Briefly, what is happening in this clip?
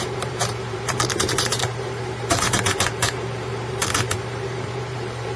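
Elevation turret of a Schmidt & Bender PMII 3-27x56 riflescope (MTC LT turret) turned by hand, its detents clicking in quick runs of clicks with short pauses between, as it is dialed back down toward zero. A steady low hum runs underneath.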